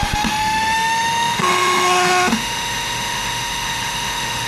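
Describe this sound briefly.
Hitachi DK505-2 26 MB stepper-motor hard drive (1989) powering up: a few clicks.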